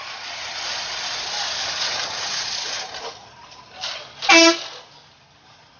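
Vehicle horns heard from inside a moving bus. A short horn note at the start, then a steady rush of road and wind noise for about three seconds, then one very loud, short horn blast about four seconds in.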